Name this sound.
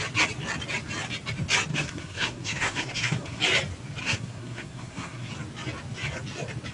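chalkboard eraser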